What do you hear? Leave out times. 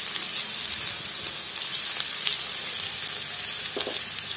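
Chopped onion frying in oil in a metal kadai: a steady sizzle with scattered small pops.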